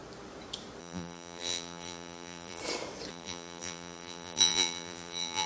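People eating from bowls at a table: soft chewing and slurping noises, then several sharp, ringing clinks of utensils against dishes near the end.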